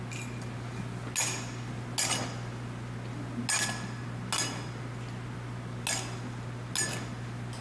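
Brass thurible swung on its chains, clinking sharply six times in three pairs: three double swings incensing the Gospel book. Each clink rings briefly.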